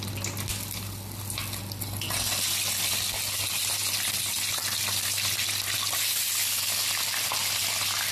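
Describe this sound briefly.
Tulingan (bullet tuna) steaks and head frying in hot oil in a pan.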